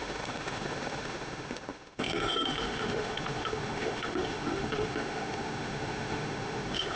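A cat lapping water from a bowl with faint quick ticks. After a brief gap, ice cubes and a spoon clink against the bowl as the cat paws at the water, with short ringing clinks in clusters, the loudest just after the gap and again near the end.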